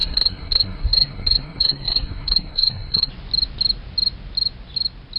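A cricket chirping in a steady, even rhythm of about three short high chirps a second over low background noise, starting abruptly a moment in.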